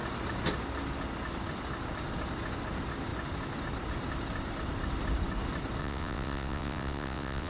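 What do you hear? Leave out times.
Heavy truck's diesel engine running steadily.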